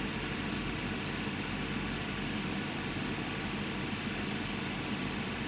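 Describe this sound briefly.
Water-cooled laser cutter running while it cuts acrylic: a steady, noisy machine drone with a faint high whine over it.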